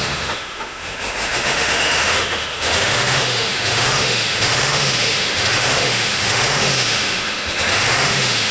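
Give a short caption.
Ford pickup's diesel engine.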